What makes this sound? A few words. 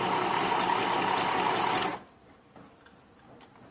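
sewing machine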